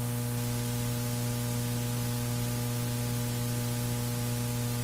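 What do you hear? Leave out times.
Steady, quiet electrical hum with a faint hiss on the commentary audio line, unchanging throughout.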